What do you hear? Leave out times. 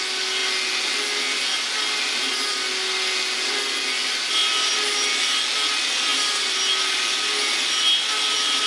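Angle grinder fitted with a Graff Speedcutter carbide-tooth disc running steadily and cutting hickory spoke stock on a copy lathe.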